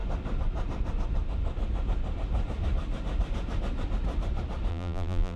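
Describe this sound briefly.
LMS Jubilee class 4-6-0 steam locomotive 45596 Bahamas working hard as it pulls its train away, the three-cylinder exhaust beating in a rapid, even rhythm over the coaches running on the rails. It is heard from an open window of one of the carriages it is hauling.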